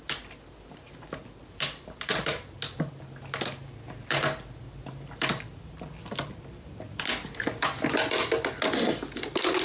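Thin plastic water bottle crackling and crinkling as it is drunk from and squeezed in the hand: a scattering of sharp clicks that grows denser near the end.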